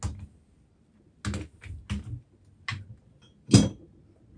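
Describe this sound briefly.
Torque wrench ratcheting on the clutch centre nut of a Triumph T140 Bonneville as the nut is run down: irregular sharp clicks, single or in twos and threes.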